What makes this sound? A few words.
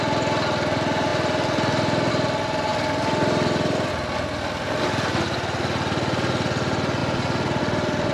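motorcycle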